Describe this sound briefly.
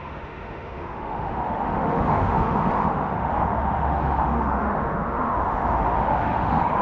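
Boeing 777 freighter's GE90 turbofan engines at taxi power, a steady rushing jet whine.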